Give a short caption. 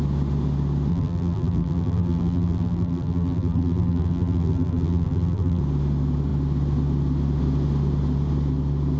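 Light aircraft's engine and propeller running steadily at cruise, heard from inside the cockpit as a constant deep hum.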